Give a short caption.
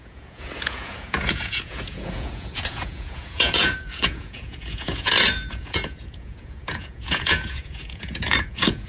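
Clutch plates and other small steel parts of a ZF 8HP55 automatic transmission clinking and clicking as they are handled and stacked during a clutch pack rebuild.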